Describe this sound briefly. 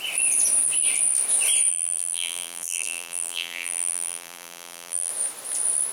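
Several hummingbirds around a feeder.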